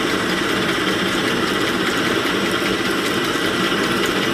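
Honing machine running with a steady, unchanging hum while piston wrist-pin bores are honed to fit.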